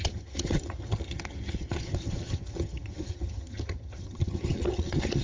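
Cardboard shipping box being handled and torn open: packing tape and cardboard ripping and crinkling, with scattered sharp knocks and clicks.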